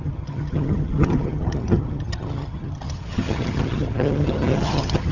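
Wind buffeting the microphone in a steady rumble, with scattered crunches and clicks of footsteps on a shingle beach.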